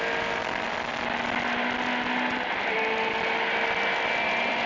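Millington-engined Ford Escort Mk2 rally car at speed on a straight, heard from inside the cabin: a steady engine note over road and tyre noise.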